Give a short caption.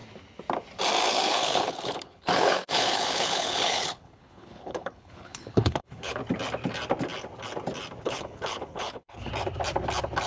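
Cordless electric ratchet backing out 12 mm door hinge bolts.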